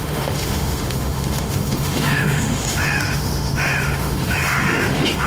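Crows cawing: a run of about five harsh caws starting about two seconds in, the last ones longer.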